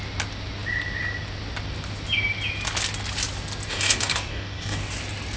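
Several short, high bird chirps in the background over a low steady hum, with a few faint clicks.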